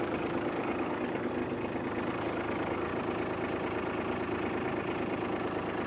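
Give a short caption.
Kubota B2601 compact tractor's three-cylinder diesel engine idling steadily.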